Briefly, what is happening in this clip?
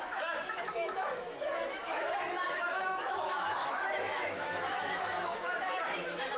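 Many people talking at once in a large meeting room: steady crowd chatter with no single voice standing out.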